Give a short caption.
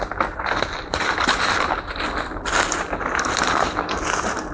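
Footsteps crunching and crackling through dry leaves, twigs and undergrowth on a forest trail, an irregular run of snaps and rustles.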